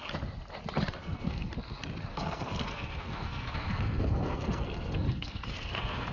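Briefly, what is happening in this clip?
Wind buffeting an action camera's microphone as a downhill mountain bike rolls fast over a dirt and gravel track, with tyre and frame rumble and a few sharp knocks and rattles from bumps.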